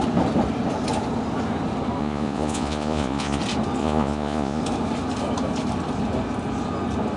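London Underground Metropolitan line train running between stations, heard from inside the carriage: a steady rumble of wheels on rail, with scattered sharp clicks.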